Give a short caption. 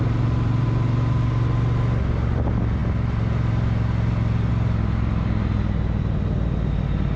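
A road vehicle's engine running steadily while driving, with road noise.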